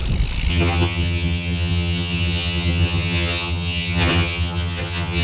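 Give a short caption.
Bicycle riding fast over a bumpy dirt trail: steady wind rumble on the microphone, with the bike's chain and frame rattling and a few sharp knocks as it hits bumps.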